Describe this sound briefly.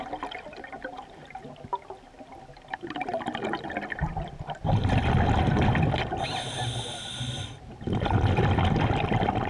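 Scuba diver breathing through a regulator, heard underwater: each inhalation hisses through the demand valve and each exhalation bubbles out of the exhaust.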